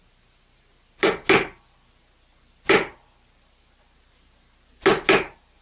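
Hammer tapping a brass punch to drive lead shot pellets into the unused lube holes of a lube-sizer sizing die, plugging them. Five sharp taps: a quick pair, a single tap, then another quick pair.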